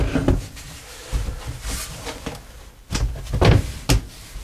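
Thumps and knocks of a piece being lowered and pressed into place in wooden kitchen cabinetry, a few light knocks at first, a louder cluster of thumps about three and a half seconds in, then one sharp knock.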